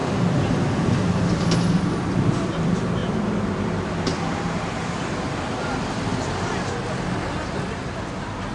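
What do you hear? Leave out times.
Steady street traffic noise.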